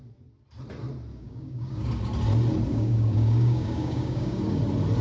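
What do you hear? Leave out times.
454-cubic-inch naturally aspirated LS V8 (sleeved iron 5.3 block) on an engine dyno making two pulls.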